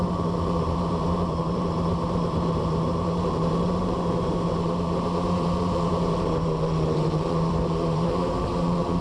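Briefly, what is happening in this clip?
Blade 350 QX quadcopter's brushless motors and propellers humming steadily in a hover, heard from its own onboard camera. The pitch dips and rises briefly a few times as the motors correct.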